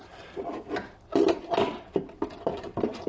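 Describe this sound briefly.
Irregular clicks, knocks and scrapes of a power window regulator assembly and its panel being handled and shifted on a workbench while its bolts are lined up. The regulator's drive sprocket is catching on the bench.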